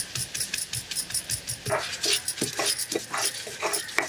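Hands scraping and gathering chopped onion on a stone grinding slab, with glass bangles clinking in irregular scrapes and clicks; near the end the stone roller is set onto the slab.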